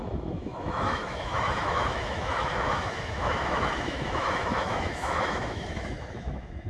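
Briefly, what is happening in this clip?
Greater Anglia Class 720 electric multiple unit passing over a level crossing.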